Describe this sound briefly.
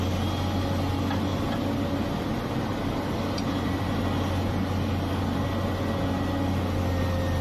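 Tata Hitachi hydraulic excavator's diesel engine running steadily with a deep, constant drone while the machine swings and digs into sand.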